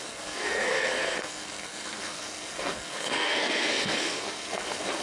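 Two soft breaths through the nose close to the microphone, then a short click near the end.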